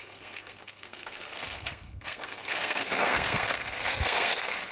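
Aluminium foil and baking paper being unwrapped, crinkling and rustling; quieter at first, louder from about three seconds in.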